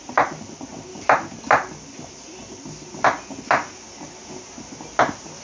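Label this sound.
knife chopping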